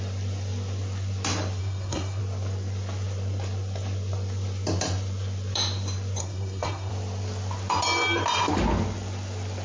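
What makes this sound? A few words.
frying pan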